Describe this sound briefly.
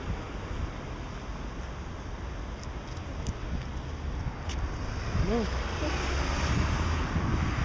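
Wind rumbling on the microphone over outdoor street traffic.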